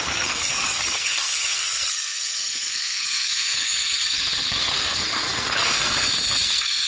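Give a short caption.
Zipline trolley pulleys running along the steel cable, a steady high hiss, with wind gusting against the microphone underneath.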